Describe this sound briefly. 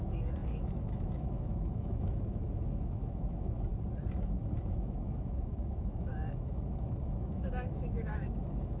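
Steady low road and engine rumble inside a moving SUV's cabin, with a woman's voice talking on and off, faint under the noise.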